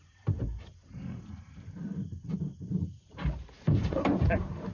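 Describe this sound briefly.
A man grunting and groaning with effort in several strained bouts.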